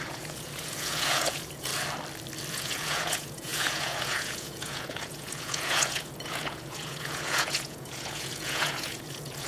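Hands kneading and squeezing a wet ground-beef meatball mixture in a glass bowl: faint, soft squishing strokes about once a second.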